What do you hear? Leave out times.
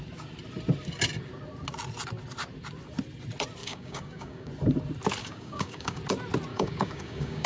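Hand digging in packed, stony soil: a shovel scraping and knocking into the dirt.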